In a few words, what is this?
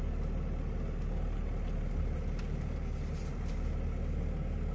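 diesel truck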